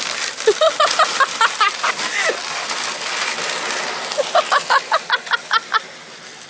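High-pitched cackling laughter close to the microphone in two rapid runs of about five pulses a second, one about half a second in and one about four and a half seconds in.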